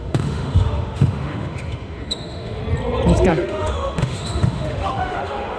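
A few sharp knocks of a volleyball being bounced on the court floor, spaced irregularly, over the noise and voices of an indoor arena hall.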